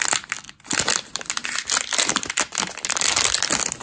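A small advent-calendar bag crinkling and rustling as it is handled and pulled open by hand, in quick irregular crackles.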